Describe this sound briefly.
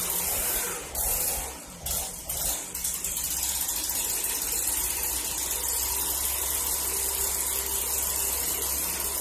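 Stihl BG 65 leaf blower's two-stroke engine running steadily with the fan air rushing, during adjustment of the carburetor's high-speed screw.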